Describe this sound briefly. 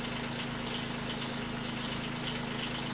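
Engine running steadily to drive the hydraulic pump of a wood shearer.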